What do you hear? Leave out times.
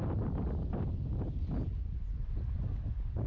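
Wind buffeting the microphone on a moving boat.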